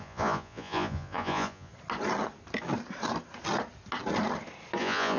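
Hands stirring and rubbing coarse, steaming meal against the bottom of a large metal pan: a dry rasping scrape with each stroke, roughly two strokes a second.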